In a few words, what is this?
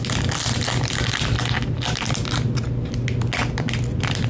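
card pack wrapper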